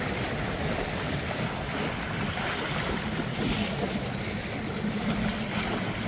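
Wind on the microphone over choppy open water, a steady rushing noise with waves splashing. A faint low motor hum comes in near the end.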